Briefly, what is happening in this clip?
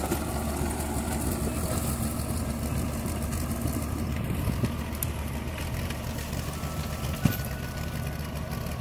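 Farm tractor engine running steadily while it drives a rotary tiller through garden soil.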